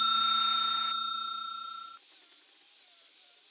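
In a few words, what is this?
metal ringing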